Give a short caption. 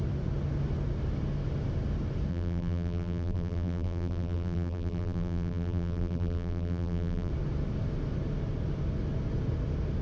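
Ford Fiesta's 1.25-litre four-cylinder petrol engine heard from inside the cabin, pulling flat out in top gear at about 4,000 rpm near the car's top speed. It makes a steady drone under wind and tyre roar, with speed rising only slowly.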